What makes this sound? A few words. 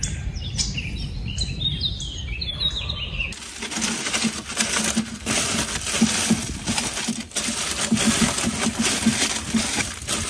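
aluminium foil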